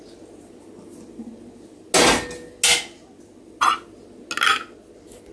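Four sharp clunks of a glass canning jar and its screw lid knocking on a table as the jar is handled and closed. The first clunk is the longest, and the others follow at intervals of about a second.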